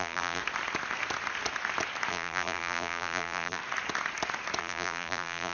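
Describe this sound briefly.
Audience applauding, many hands clapping.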